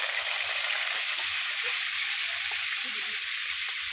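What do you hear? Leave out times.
Large pieces of rohu fish sizzling steadily as they fry in a generous amount of hot oil in a pan.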